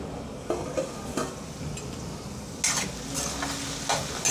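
Steel kadai lid lifted off with a few faint clinks, then, about three seconds in, a metal spoon stirring diced potatoes frying in oil in a steel kadai: sharp scraping and clinking strokes against the pan over a light sizzle.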